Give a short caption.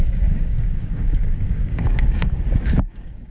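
Mountain bike descending a dirt downhill trail, heard from a bike- or helmet-mounted action camera: heavy wind buffeting on the microphone and the rumble of tyres on dirt, with frequent rattles and knocks from the bike over bumps.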